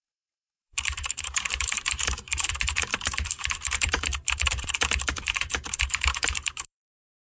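Fast typing on a computer keyboard, a dense run of quick keystrokes that begins about half a second in and stops shortly before the end.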